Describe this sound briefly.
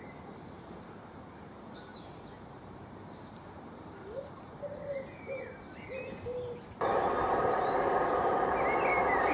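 Birds chirping over quiet open-air ambience while the rumble of a departing Class 700 Desiro City electric train fades away.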